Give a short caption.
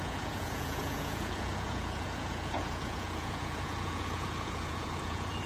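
Forklift engines running steadily with a low, even drone while two forklifts hold a heavy bus axle assembly aloft.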